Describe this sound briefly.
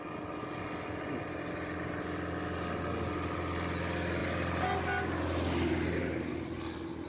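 Diesel farm tractors pulling loaded grain trailers driving past on the road, one after the other.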